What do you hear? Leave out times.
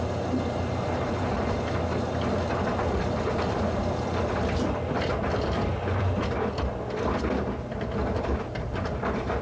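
Whirlpool Duet WFW97HEDC front-loading washing machine in the fill and main wash of a towels cycle: water sprays into the drum as it tumbles a load of wet towels, with irregular sloshing and splashing.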